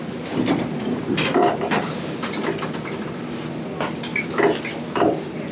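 A few scattered light knocks and clicks of defibrillator paddles and their cables being handled and set onto a training manikin's chest before a shock.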